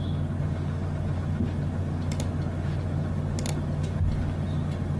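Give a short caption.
Steady low electrical hum with a handful of sharp computer mouse clicks scattered through it.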